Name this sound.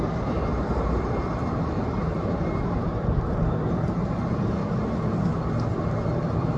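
outdoor ambience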